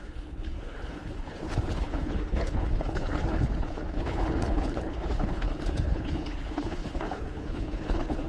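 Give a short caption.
Mountain bike being ridden over a rough surface: tyres rolling with a steady hum, frequent rattling clicks and knocks from the bike, and a low rumble of wind on the microphone.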